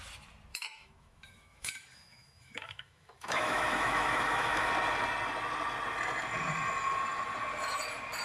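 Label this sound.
hammer and punch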